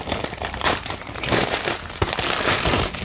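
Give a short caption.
Clear plastic shrink-wrap being torn and peeled off a Blu-ray case.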